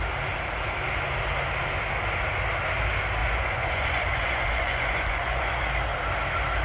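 Airbus A330-200 jet engines running at taxi power as the airliner rolls past: a steady rush with a high, even whine, growing a little louder.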